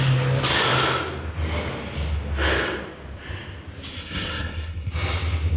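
A man breathing heavily, with a few loud, rough breaths roughly a second apart, over a low steady hum.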